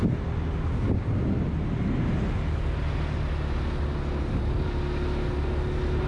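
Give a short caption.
Motorcycle engine running as the bike is ridden along, its pitch climbing through the gears and stepping down at gear changes.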